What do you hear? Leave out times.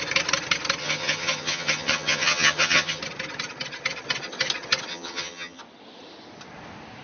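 Old tractor's rebuilt gasoline engine running on its first start after a rebuild, with a quick, even firing beat.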